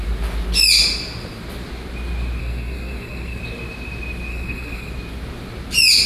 Ln., Sec., Zhongyang N. Rd., Beitou Dist - Unknown birdsong
Unknown birdsong, Binaural recordings, Sony PCM D50 + Soundman OKM II
Taipei City, Taiwan, 17 October, ~17:00